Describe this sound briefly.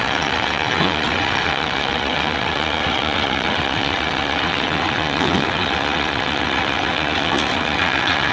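Diesel tractor engine running steadily as the tractor drives with a mounted road-grader attachment.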